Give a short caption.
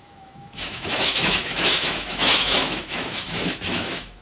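Paintbrush scrubbing PVA glue over the tape-wrapped polystyrene boat frame as a sealing coat, in quick back-and-forth strokes. The brushing comes in three spells.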